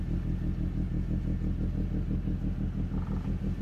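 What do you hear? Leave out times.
A boat engine running at a steady speed.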